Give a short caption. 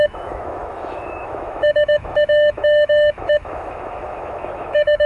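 Morse code from the Elecraft K1 transceiver's speaker.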